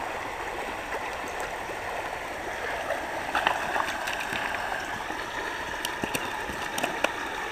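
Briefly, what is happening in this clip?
Shallow stream water running and gurgling over rocks.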